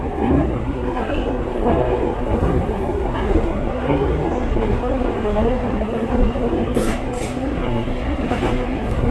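KTR700 diesel railcar running along the line, heard from inside the passenger cabin: a steady rumble of engine and wheels on the rails, with a few sharp, irregular knocks.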